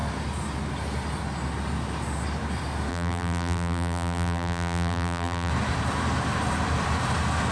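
Steady road and engine noise heard inside a moving car's cabin at highway speed, a low rumble that grows a little louder near the end.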